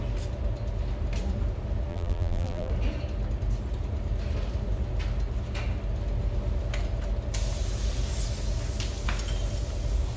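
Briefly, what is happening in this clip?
Compressed-air paint spray gun hissing in bursts.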